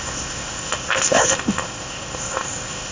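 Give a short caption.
Wood campfire crackling.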